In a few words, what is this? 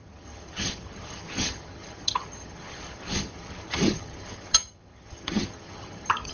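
paintbrush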